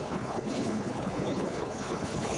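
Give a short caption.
Ivatt Class 2 2-6-2 tank steam locomotive.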